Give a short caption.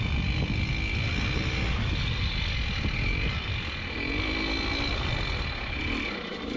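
Babetta 210 moped's 50 cc two-stroke single-cylinder engine running under way, with heavy wind buffeting on the microphone.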